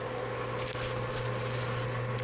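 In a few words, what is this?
electric heater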